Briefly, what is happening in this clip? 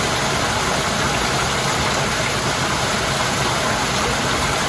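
Small garden waterfall splashing steadily over rocks into a pond, a constant even sound of falling water.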